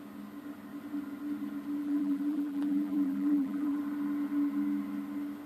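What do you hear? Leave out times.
Low, steady two-note drone that swells and fades slightly.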